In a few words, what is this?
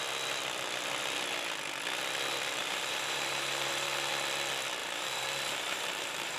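hammer drill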